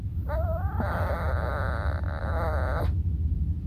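Small dog whining: one long, wavering, high-pitched whine that starts about half a second in and stops about three seconds in, over the steady low rumble of a moving car's cabin.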